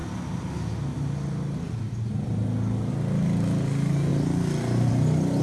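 A motorcycle engine running in the street, its pitch shifting a little and getting louder from about three seconds in.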